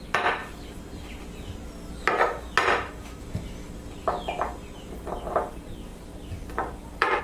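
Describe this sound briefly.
Chickens clucking.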